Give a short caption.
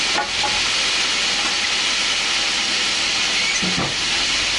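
Band sawmill cutting lengthwise through a teak log: a steady, loud hissing of the blade in the wood over the running motor. A few sharp knocks sound late on.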